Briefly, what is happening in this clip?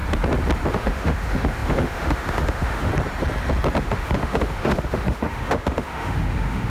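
A car driving at speed: loud, steady road and wind noise with a heavy low rumble, broken by frequent crackling buffets on the microphone.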